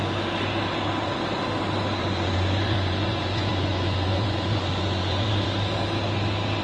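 Boeing 777-300ER's GE90 turbofan engines running in a steady jet rumble, with a thin steady whine over it, as the airliner rolls out on the runway after landing.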